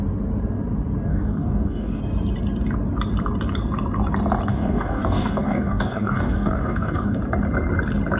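Coffee poured from a glass French press into a small glass tumbler: a thin stream splashing into the liquid from about three seconds in, its note rising as the glass fills.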